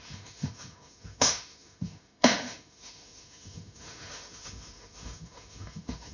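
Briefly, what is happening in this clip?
Plastic-gloved hand scraping and pulling pulp out of a hollowed pumpkin, the glove rustling with scattered small clicks.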